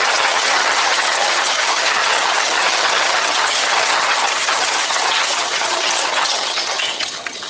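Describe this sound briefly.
Audience applauding.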